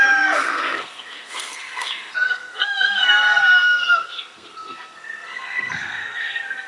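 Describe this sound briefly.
Roosters crowing, one long crow after another.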